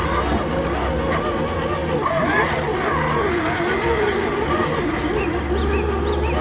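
Electric motor and geared drivetrain of an RC crawler whining as it drives through a shallow creek, the pitch wavering up and down with the throttle.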